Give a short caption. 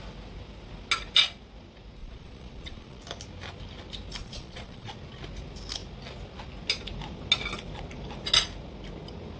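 Metal spoon and fork clinking and scraping against a ceramic plate and a steel serving tray while eating: scattered sharp clinks.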